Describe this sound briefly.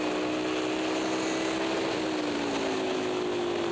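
Moto Morini 350 V-twin four-stroke engine under racing load.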